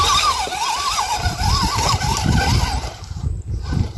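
Electric motor of a Vaterra RC rock crawler whining as it climbs over rocks, its pitch wavering quickly up and down with the throttle for about three seconds before fading out.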